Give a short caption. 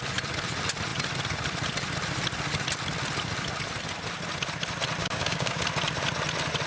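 Several vintage stationary engines running steadily together, a fast even beat of exhaust and valve clatter; among them is a Lister Junior belt-driving a small water pump.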